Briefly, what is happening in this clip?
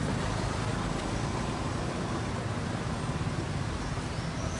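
Steady outdoor background noise with a low rumble of road traffic.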